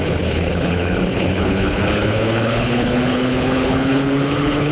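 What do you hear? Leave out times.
A pack of Daytona DMAX racing karts' engines accelerating together, heard from onboard one of the karts.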